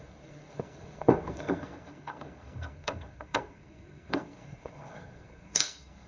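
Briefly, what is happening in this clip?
Scattered small clicks and taps as a black folding pocket knife is handled and its blade opened.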